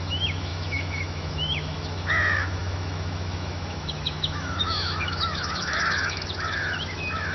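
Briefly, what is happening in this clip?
Outdoor ambience of birds calling repeatedly in short clusters, over a steady low hum.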